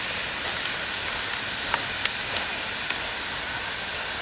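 Strasburg Rail Road No. 90, a 2-10-0 steam locomotive, moving slowly past close by, its steam hissing steadily, with a handful of sharp clicks along the way.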